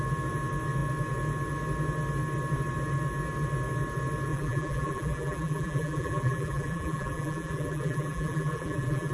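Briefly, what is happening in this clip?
Rheem Criterion gas furnace running, a steady rushing hum with a thin steady whine over it. It is a furnace that keeps cutting off into safe mode, a fault traced to a burnt-out control board.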